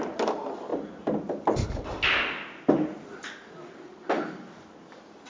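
Pool balls clacking during a shot on a pool table: the cue strikes the cue ball and balls click against each other and the cushions in a quick run of sharp clicks, with a dull thump and brief rattle about one and a half seconds in. A few single clicks follow, each spaced about a second apart.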